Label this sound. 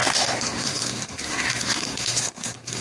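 aluminium foil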